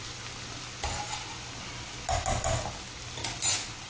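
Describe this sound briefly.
Round gourd curry sizzling gently in the pan while a spoon stirs it, scraping and knocking against the pan in several short bouts.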